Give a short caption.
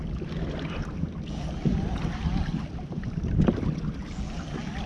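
Wind buffeting the microphone over a low rumble, with water splashing against the hull of a fishing kayak a few times.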